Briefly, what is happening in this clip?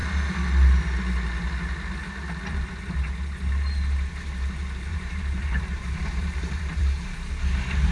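Old Range Rover driving slowly over a rough forest track, its engine and drivetrain a steady low rumble.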